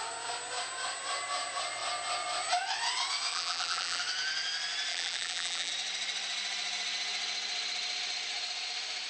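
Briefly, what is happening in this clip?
Blade 450 electric RC helicopter spooling up.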